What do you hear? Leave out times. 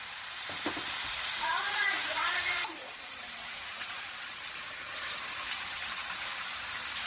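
Smoked duck, potatoes and green onions sizzling in a hot nonstick wok while a silicone spatula stirs them.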